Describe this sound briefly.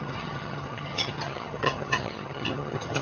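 Spoon and fork clicking lightly against a ceramic bowl while eating, a dozen or so scattered faint clinks over a faint steady hum.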